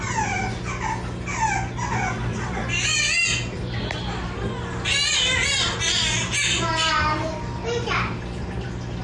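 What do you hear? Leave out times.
A puppy whining.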